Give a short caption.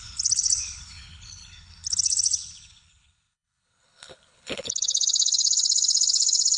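Chipping sparrow calling and singing. It opens with a run of high, thin single chip notes that slow down.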